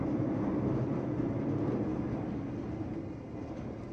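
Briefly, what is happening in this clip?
Electric tram built in 1904, heard from inside the car while it runs at medium speed: a steady running rumble with occasional clicks.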